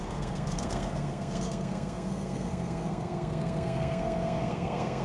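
Race ski boat's engine running hard at high speed with a steady note that grows slightly louder toward the end as the boat comes closer.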